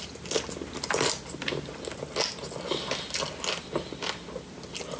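Mouthful of crisp hard-shell corn taco being chewed: a run of small, irregular crunches, about two a second.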